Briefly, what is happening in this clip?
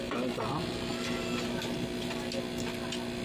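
Eating at a table: chewing and scattered light clicks of wooden skewers against cups and a glass bowl, over a steady low hum.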